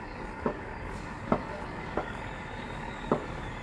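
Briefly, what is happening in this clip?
Steady street traffic noise, with about ten sharp, irregular clicks and taps from a knife working on a buffalo trotter as its hide is cut away.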